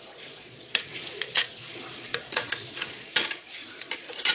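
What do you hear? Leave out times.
Irregular clinks and taps as small metal and plastic toy train parts and tools are handled and set down on a newspaper-covered table, about fifteen sharp clicks spread unevenly through the stretch.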